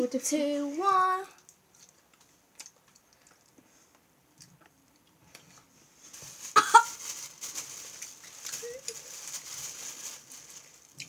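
A girl's high-pitched, wavering wordless vocal sound for about two seconds, then quiet. A short, sharp cry comes about six and a half seconds in, followed by faint rustling of a plastic bag near the end.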